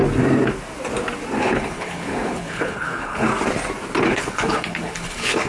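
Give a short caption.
Hard plastic toy helmet parts knocking, clicking and rustling as they are handled and pulled apart.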